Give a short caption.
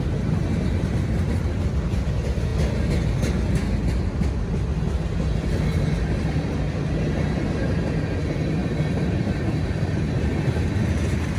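A mixed freight train of covered hoppers and tank cars rolling past: a steady rumble of steel wheels on rail, with clicking as the wheels cross the rail joints.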